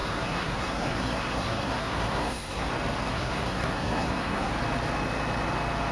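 Small gasoline engine of a portable hydraulic power unit for rescue tools running steadily at a constant speed.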